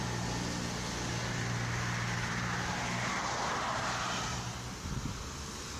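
A motor vehicle's engine running with a steady low hum; it swells about three seconds in as if passing, then fades away around four and a half seconds in.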